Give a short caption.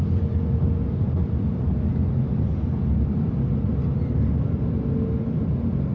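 Sydney Trains Millennium electric train running, heard from inside the passenger car as a steady rumble.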